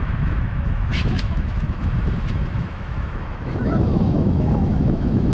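Wind buffeting the microphone: a loud, steady low rumble that swells about three and a half seconds in.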